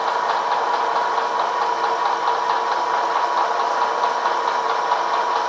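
Bridgeport vertical milling machine running steadily as its table feeds a cast locomotive cradle past an end mill, with a steady motor hum.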